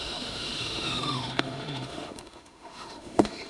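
Brushless electric motor and drivetrain of an Axial UMG 6x6 RC truck whining as it drives, the whine rising and falling in pitch and stopping about halfway through. A few sharp clicks follow, the loudest near the end.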